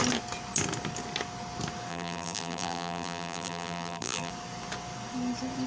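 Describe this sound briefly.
Irregular knocks, clicks and clatter of hand tools and plastic wagon parts being handled during assembly.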